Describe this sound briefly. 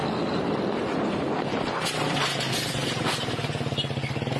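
Small motorcycle engine running hard under a wheelie, with steady rushing road noise.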